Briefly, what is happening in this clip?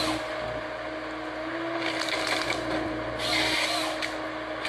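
Neuson 9002HV forestry harvester running with a steady engine and hydraulic whine while its harvester head processes a spruce stem.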